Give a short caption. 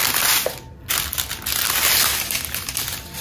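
Small plastic packets of diamond-painting resin drills crinkling and rustling as they are handled and sorted.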